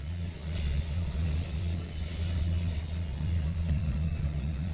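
A steady low rumble with a faint high hiss above it.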